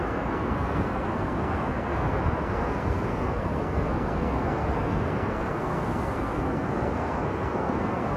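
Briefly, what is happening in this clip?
Stormy sea surf: waves breaking and washing up a sandy beach in a steady rush, with strong wind buffeting the microphone as a low rumble.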